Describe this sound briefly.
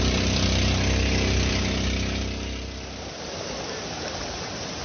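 An engine running steadily at an even speed.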